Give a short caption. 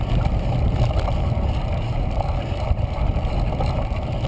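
Steady rumble and rattle of a cyclocross bike ridden fast over bumpy grass, picked up through a GoPro Hero 1 in its case, with a few sharper knocks from bumps.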